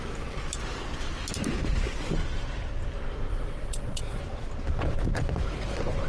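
Scattered sharp clicks and knocks over a steady low rumble, with a cluster of knocks about five seconds in: handling noise around a car.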